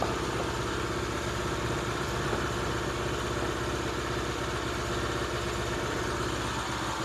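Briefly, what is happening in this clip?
Small four-stroke Kubota engine of a walk-behind reaper-binder running steadily at a constant speed, with no revving.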